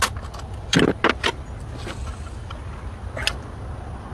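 Metal tools and parts clinking and clacking as hands work in a car's engine bay: a couple of sharp knocks at the start, a quick cluster of three about a second in, and a single one past three seconds.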